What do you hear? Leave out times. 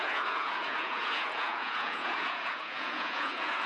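Belgian F-16A Fighting Falcon's Pratt & Whitney F100 turbofan, loud jet noise as the fighter flies its display.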